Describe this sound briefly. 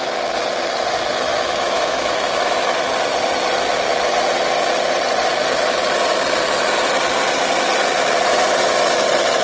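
Simulated truck engine sound from the Das Mikro TBS Mini sound module in an RC scale GAZ-66, a steady idle-like engine note with a knocking rattle. It grows gradually louder as the truck crawls closer.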